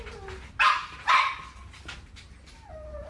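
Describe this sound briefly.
Young dachshunds barking and yipping.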